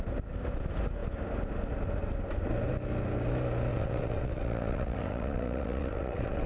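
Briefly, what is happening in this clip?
A vehicle's engine running under way as it drives off.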